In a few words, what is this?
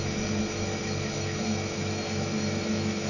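hum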